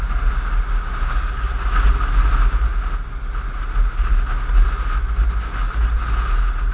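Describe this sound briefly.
Piaggio X9 maxi-scooter riding in traffic: heavy wind buffeting on the microphone, with the scooter's engine and a steady whine running underneath.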